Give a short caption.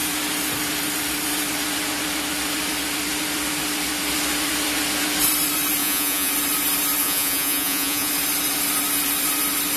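Vertical log band saw running with a steady hum while its blade cuts wood with a steady hiss.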